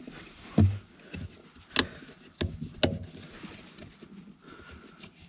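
M Performance brake pedal cover with its rubber boot being slid and pressed onto the brake pedal by hand. About four sharp knocks and clicks of the cover seating on the pedal sound over soft handling rustle, the loudest a low thump about a second in.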